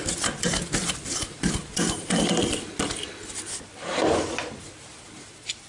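Hand tap cutting a thread into a hole in a metal part held in a lathe chuck, turned by hand through a drill chuck: a run of irregular clicks and ticks, several a second, then one louder knock about four seconds in.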